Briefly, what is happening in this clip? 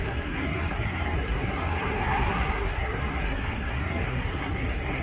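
Semi-truck's diesel engine and road noise heard inside the cab while driving on a highway: a steady low rumble.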